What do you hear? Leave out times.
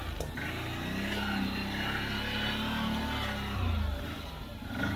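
CFMoto CForce 800 ATV's V-twin engine running while being ridden, its pitch rising and falling as the throttle is opened and eased off.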